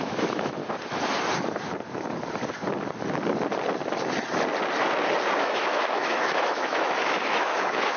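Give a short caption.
Single-engine turboprop airliner (Pilatus PC-12) landing and rolling out on the runway: a steady rush of propeller and engine noise.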